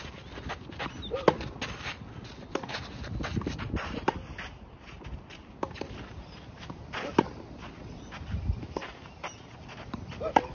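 Tennis ball struck by a racquet: a few sharp pops several seconds apart, the loudest about 1.5, 7.5 and 10.5 seconds in. Between the strikes, tennis shoes scuff and slide on the clay court.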